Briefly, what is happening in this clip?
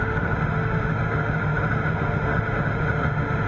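Pro Mod Camaro drag car's V8 idling steadily, heard from inside the cockpit.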